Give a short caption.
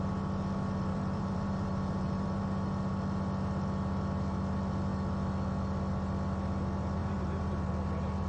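Cockpit drone of a Grob G109B motor glider's 100 hp Rotax 912 flat-four engine and constant-speed propeller, running steadily at constant power in flight, heard from inside the cabin.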